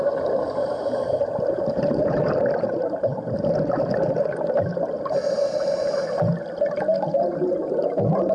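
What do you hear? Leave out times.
Scuba regulator breathing heard underwater.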